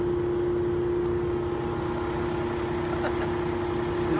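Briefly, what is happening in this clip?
Concrete mixer truck running: a steady engine hum with a constant whine over a low rumble, with faint voices.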